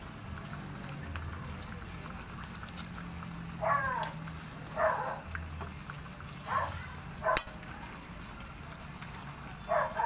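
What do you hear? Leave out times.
Metal spatula and ladle scraping and clinking against an aluminium wok as chicken pieces are stirred in simmering sauce.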